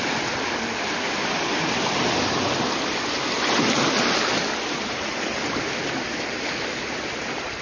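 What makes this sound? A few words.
waves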